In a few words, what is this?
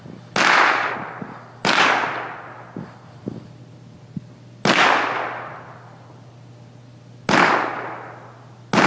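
rifle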